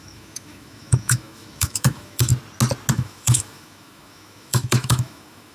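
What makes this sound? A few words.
keyboard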